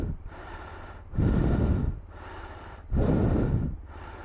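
A rider panting hard inside his helmet, out of breath from exertion: three heavy breaths, one about every second and a half to two seconds, over a steady low rumble.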